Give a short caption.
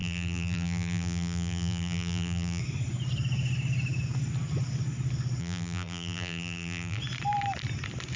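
Outdoor ambience.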